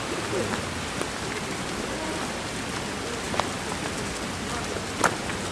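Steady hiss of falling water, with a sharp click about three and a half seconds in and a louder click about five seconds in.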